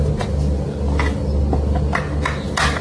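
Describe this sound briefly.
Scattered sharp clicks and taps of a long screwdriver against the screws and plastic starter housing of a STIHL FS280 trimmer engine as the housing screws are checked for even tightness.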